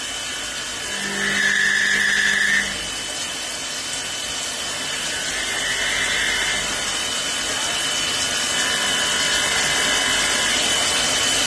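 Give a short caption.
Swiss-type CNC lathe cutting a workpiece under flood coolant.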